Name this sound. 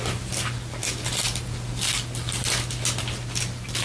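rustling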